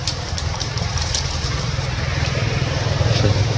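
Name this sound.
engine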